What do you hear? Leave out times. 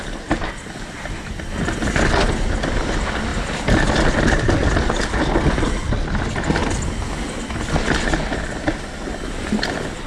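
Santa Cruz V10 downhill mountain bike ridden fast down a rough trail: a continuous rush of tyre and wind noise that swells and dips.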